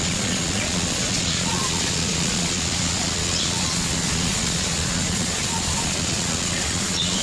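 Steady distant jet-like drone coming from Darwin Hospital, with a steady high hiss above it. A few short bird chirps break through, the loudest about six and a half seconds in.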